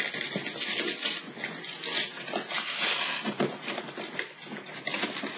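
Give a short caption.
Fingers prying and tearing open the glued top flap of a cardboard box.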